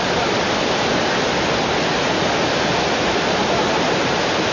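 Whitewater river rapids rushing: a loud, steady wash of churning water.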